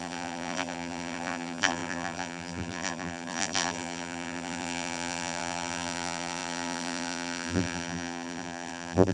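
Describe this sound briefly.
Komatsu PC78UU mini excavator's diesel engine running steadily as the machine levels loose dirt, with scattered clanks and knocks from the working machine.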